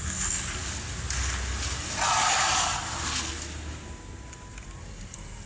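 Low rumble of an idling vehicle engine with wind noise on the microphone, and a loud rush of noise a little over one and a half seconds in that lasts under a second.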